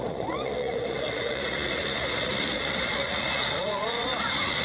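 Wave-pool water splashing and rushing loudly close to the microphone, over the steady din of a crowded pool hall. A voice cries out with a wavering pitch about four seconds in.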